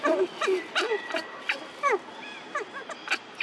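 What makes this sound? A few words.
animal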